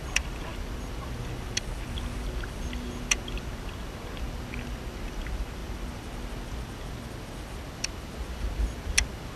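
Low rumble of water and wind around a small fishing boat, with about six sharp, isolated clicks spread through it.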